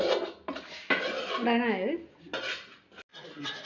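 A spoon scraping and clinking against an aluminium pan as powdered spice mix is stirred and scraped out, with repeated short strokes.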